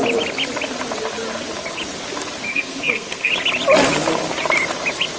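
A group of ducklings peeping in many short, high chirps as they feed from a dish, with a single sharp tap about three and a half seconds in.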